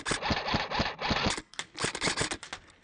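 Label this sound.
airsoft gun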